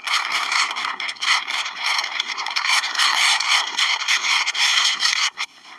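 Road noise from a golf-cart taxi on the move: a steady, gritty scraping and rattling with many small clicks, which drops away abruptly about five and a half seconds in.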